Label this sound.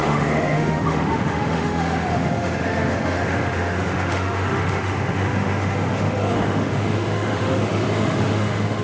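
fire truck siren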